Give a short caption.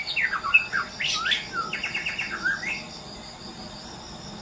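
White-rumped shama (murai batu) singing in bursts of varied whistled and rattling phrases separated by short pauses.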